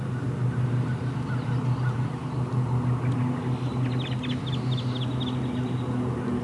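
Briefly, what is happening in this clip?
Outdoor ambience: birds chirping and calling now and then.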